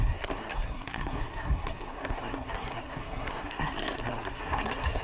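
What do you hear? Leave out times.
Mountain bike rolling over a dirt road: tyres crunching on the loose surface and the bike rattling with many small clicks, over a steady low rumble.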